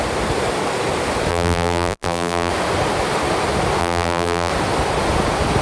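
Swift mountain stream rushing over rocks, a steady hiss of water; the river is running high and fast after heavy rain. The sound cuts out for a split second about one and a half seconds in.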